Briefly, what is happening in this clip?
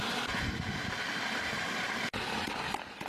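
Wooden pestle pounding chilies, garlic and salt in a mortar: scattered sharp knocks, some in quick clusters, over a steady hiss. The background noise changes abruptly several times, as at edit cuts.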